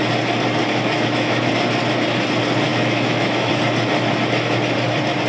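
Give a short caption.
Metal lathe running steadily, its four-jaw chuck spinning: a constant machine hum with a steady tone.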